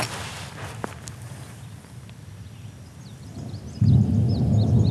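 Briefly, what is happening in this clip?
Test shots from a Gamo Silent Cat .177 spring-piston air rifle heard up close: several sharp snaps and clicks.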